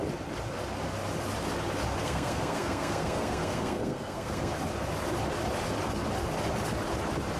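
Twin Caterpillar 3116 six-cylinder marine diesels idling steadily, with their wet exhaust splashing out at the transom into the water.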